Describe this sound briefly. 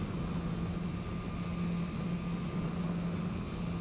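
Electric motor and propeller of a radio-controlled model plane heard from its onboard camera, running steadily under wind rush.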